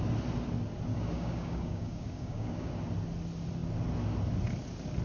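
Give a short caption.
Touchless automatic car wash heard from inside the car.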